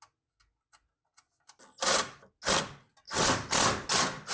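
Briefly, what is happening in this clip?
DeWalt cordless impact driver running bolts into a small engine. It goes in short bursts.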